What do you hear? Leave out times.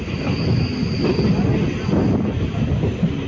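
Passenger train running.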